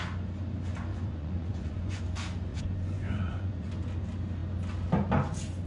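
Scattered wooden knocks and clunks from work on the roof rafters, the loudest about five seconds in, over a steady low hum.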